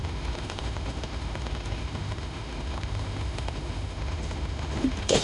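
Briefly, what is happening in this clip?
Steady soft hiss of light rain outdoors.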